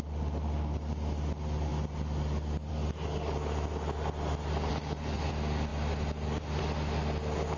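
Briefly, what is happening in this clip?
Cessna 172 Skyhawk's single piston engine and propeller running steadily in flight, heard from inside the cabin: an even, low drone with several steady tones.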